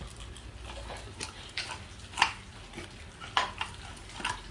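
Welsh corgi gnawing and chewing raw meat on the bone: faint, scattered crunches and clicks of teeth on bone and gristle, about one a second.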